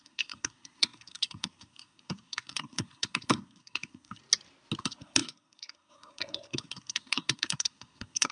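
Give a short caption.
Typing on a computer keyboard: quick runs of keystroke clicks with brief pauses between them.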